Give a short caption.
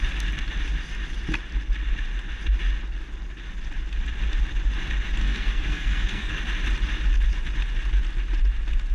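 Mountain bike descending a rough dirt-and-dry-leaf trail, heard from a helmet camera.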